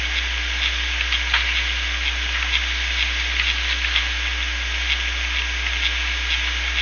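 Room tone of a speech recording: a steady low electrical hum with a faint steady tone above it and faint, irregular ticks.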